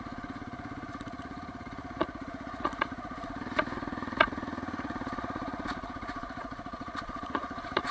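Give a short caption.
Quad bike (ATV) engine running steadily at low speed, with sharp knocks and rattles now and then as the machine jolts over a rough, stony dirt track.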